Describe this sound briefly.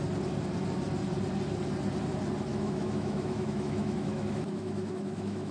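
A light two-bladed helicopter running close by.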